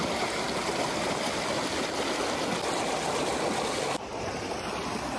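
Muddy floodwater rushing and churning through a breached earthen embankment, a loud, steady rush of water. A little over three and a half seconds in, the high hiss drops out abruptly and the rush goes duller.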